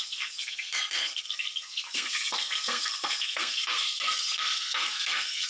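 Minced garlic sizzling in hot oil and pork fat in a metal pan. A metal spoon stirs and scrapes against the pan, about three strokes a second from about two seconds in.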